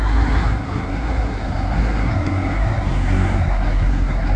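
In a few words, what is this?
truck engine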